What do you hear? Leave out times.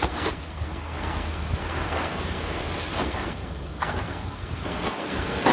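Steady wash of sea surf with wind rumbling on the microphone. Several short crisp scuffs cut through it.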